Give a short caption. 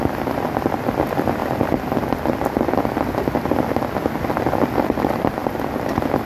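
Heavy rain falling steadily: a dense, even pattering of drops.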